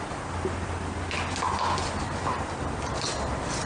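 A few faint clicks and light scrapes of a knife working against a paint cup as wet acrylic paint is scraped off it, mostly about one and a half seconds in, with one more tap near the end.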